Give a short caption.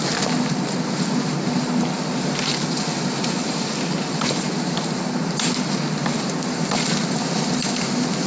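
Hatchet chopping at a thin birch pole.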